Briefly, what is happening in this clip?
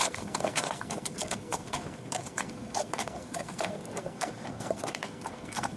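Horses' hooves stepping on snowy, muddy paddock ground: irregular, unevenly spaced sharp steps.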